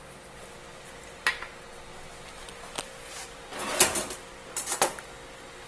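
Kitchen dishes and utensils knocking and clinking on a stone counter: a handful of sharp clicks and clatters, busiest about four seconds in and again just before the end, over a faint steady hum.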